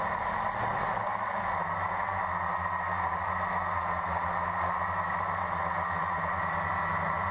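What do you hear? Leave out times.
Blade 350 QX quadcopter's brushless motors and propellers, heard close up through its onboard camera: a steady, loud whir and buzz.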